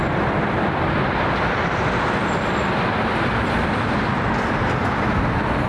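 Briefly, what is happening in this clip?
Heavy lorries and cars passing close by on a busy road: diesel engines and tyre noise run together into steady, loud traffic noise.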